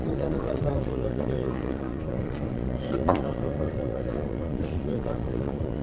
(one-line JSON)
{"title": "Stockholm Arlanda International Airport / Terminal 2 - 3 - 4 - 5, 190 60 Stockholm-Arlanda, Sweden - Waiting for departure", "date": "2018-12-16 07:38:00", "description": "Waiting for my flight. Luggage noises, airport announcement in Swedish and English, people talking.\nRecorded with Zoom H2n, 2 channel stereo mode", "latitude": "59.65", "longitude": "17.93", "altitude": "34", "timezone": "Europe/Stockholm"}